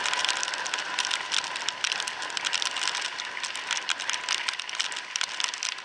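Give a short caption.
Rain striking the camera in a dense, irregular crackle of small taps, with a faint steady whine underneath.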